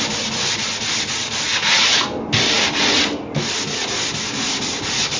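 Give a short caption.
Electric orbital sander running steadily on wood, a level motor hum.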